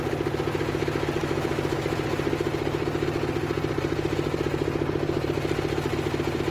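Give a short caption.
Engine of a homemade circular saw rig running steadily with the blade spinning, ripping a very hard log.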